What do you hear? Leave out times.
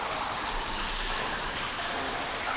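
Water drops falling irregularly into still water in a cave, each drip a sharp click or short pitched plink, over a steady hiss of more dripping and trickling water.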